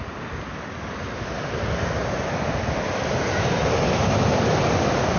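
Wind buffeting the phone's microphone over the wash of sea surf. The noise swells to its loudest about four seconds in and eases near the end.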